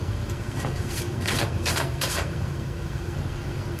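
Tarot cards being handled as a card is drawn from the deck: a quick run of soft card rustles and slides in the first half, then quiet room noise.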